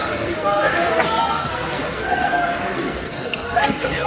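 Several spectators' voices talking over one another in a large, echoing gym, with a few dull thuds among them.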